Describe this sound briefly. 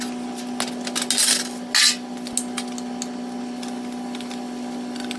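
Sheet steel being cut and handled: scattered sharp metallic clicks and clinks, a few much louder ones, over a steady hum.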